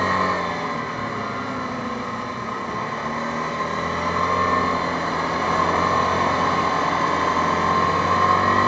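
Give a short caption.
Yamaha Grizzly 550 ATV's single-cylinder four-stroke engine running under way, picked up close from a handlebar-mounted camera. Its pitch rises and falls several times as the rider speeds up and eases off.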